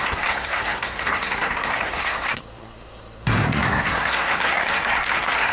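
Congregation clapping, faint and continuous. The sound cuts out completely for about a second near the middle.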